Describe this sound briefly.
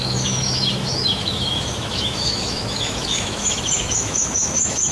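Wild songbirds singing: a busy mix of high chirps, short whistles and quick sweeping notes, with two bursts of rapid high trills.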